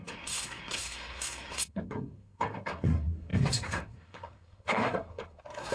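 Mechanical ratcheting, clicking and scraping in short, irregular bursts, from the hardware of a backdrop being fitted to the wall.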